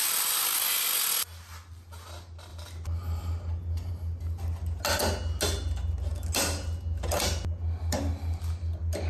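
Angle grinder with a cutoff wheel cutting into a golf cart's steel rear axle bearing, stopping suddenly about one and a half seconds in. Then a series of sharp metal clicks and knocks as the cut bearing is pried apart and broken off the axle shaft, over a low, steadily pulsing hum.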